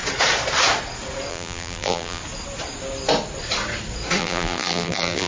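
Brief crinkling rustles of aluminium foil and handling noise, about nine in a few seconds, as garnish is laid on a foil-lined platter, over a faint steady high-pitched chirr.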